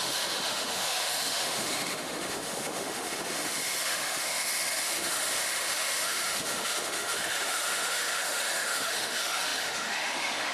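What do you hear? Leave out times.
Ryanair Boeing 737-800's jet engines at takeoff power as it lifts off.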